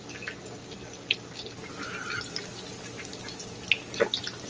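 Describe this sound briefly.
Chicken wings deep-frying in peanut oil in a cast-iron skillet: a quiet sizzle with scattered pops and crackles.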